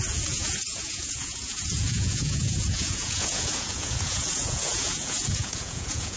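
Dry weeds and brush rustling and crackling underfoot as someone walks through a field, with many small snaps of dry stems.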